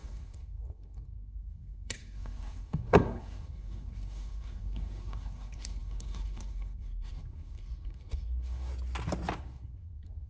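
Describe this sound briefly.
Hands working on the compressor's switch wiring.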